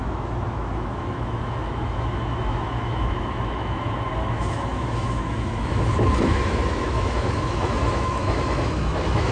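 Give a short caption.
Running sound of a JR East E233 series 3000 EMU heard from inside the car as it pulls away and accelerates. A steady wheel and track rumble carries the inverter and traction-motor whine, which climbs slowly in pitch.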